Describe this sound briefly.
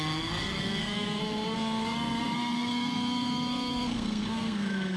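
Engines of a 32 cc petrol RC car and a bored-up Honda Tiger motorcycle accelerating off the line in a drag race.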